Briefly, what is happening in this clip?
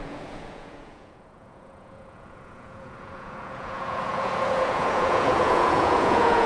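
Semi-trucks passing at highway speed: diesel engine and tyre noise swell and fade.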